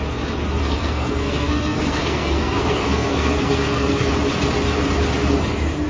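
Hobart HL600 60-quart planetary dough mixer running empty: a steady motor and gearbox hum with a steady tone over it. Near the end the speed is turned down and the tone changes pitch.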